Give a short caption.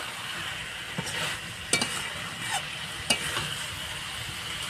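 Metal spatula stirring egg-cauliflower koftas through thick masala in a metal kadai, the masala sizzling steadily as it fries, with several sharp clicks of the spatula against the pan.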